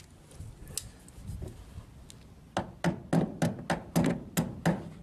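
Small hammer tapping the spiked centre pins of drive rivets home to lock them, fixing a loose mud guard on a Land Rover: a couple of light clicks, then from about halfway a steady run of sharp metallic taps, about three or four a second.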